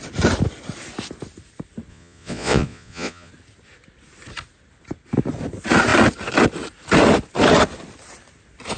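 A metal shovel scooping and scraping snow and slush into a hole in the ice: a series of crunching strokes, scattered at first and loudest as several scoops follow one another about two-thirds of the way through.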